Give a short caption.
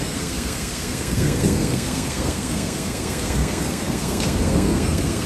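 Thunder rumbling over steady rain.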